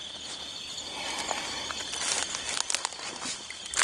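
Footsteps pushing through dry brush, with twigs and leaves crackling and brushing against the legs. A steady high insect drone sounds in the background and fades out about halfway through.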